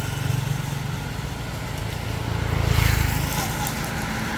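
Road traffic: a motor vehicle's low engine rumble, swelling about three seconds in as it passes.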